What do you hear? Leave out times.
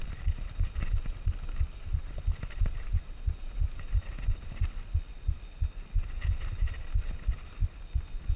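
Nukeproof Mega mountain bike riding a rough downhill trail: a continuous, irregular low thumping and rumble as the bike and camera are shaken over bumps, with a hiss of tyre and wind noise over it.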